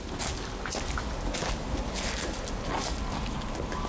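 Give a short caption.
Soft, irregular footsteps on a dirt hiking trail.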